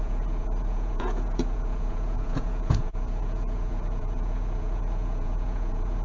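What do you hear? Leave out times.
A semi truck's diesel engine idling steadily, heard from inside the cab.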